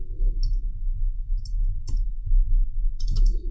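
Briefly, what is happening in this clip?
Scattered, irregular light clicks from working a computer at the desk, over a low steady rumble.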